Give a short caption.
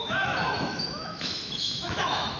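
Basketball being dribbled on a hardwood gym floor, with indistinct voices of players and onlookers calling out, echoing in a large hall.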